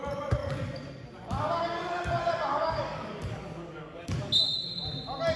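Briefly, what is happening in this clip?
A basketball being dribbled and bounced on an indoor court, with players' voices calling out on and off throughout, in a large sports hall.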